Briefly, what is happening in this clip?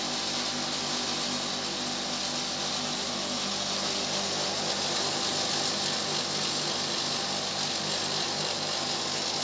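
Electric-motor-driven grain mill running steadily, a loud, even machine hum under a dense whirring hiss.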